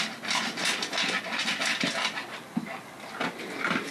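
A dog with its mouth in a stainless steel bowl, eating or drinking: a quick, irregular series of short wet, crunchy sounds, about three a second.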